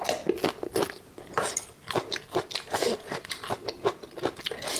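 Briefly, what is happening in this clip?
A person chewing and crunching food close to a clip-on microphone: many irregular crisp crunches with wet chewing between them.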